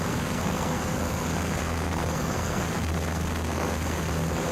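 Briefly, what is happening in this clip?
Align T-Rex 500 electric RC helicopter heard through its onboard camera in fast forward flight: a steady rotor and motor sound with a high whine, over heavy wind rush on the microphone.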